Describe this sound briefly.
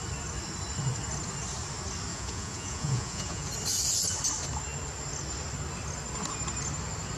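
A steady, high-pitched drone of insects.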